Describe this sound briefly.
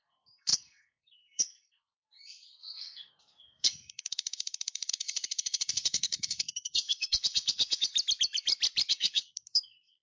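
Lovebird's chattering trill (ngekek).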